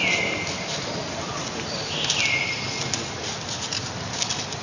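Light scattered clicks and rustles from baby macaques handling a thin stick on paving stones and dry leaves. Twice, a high call slides down and levels off, about half a second in and again about two and a half seconds in.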